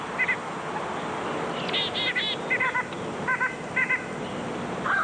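Birds calling: short, arched calls repeated in quick groups of two or three, over a steady hiss. A steady held tone comes in near the end.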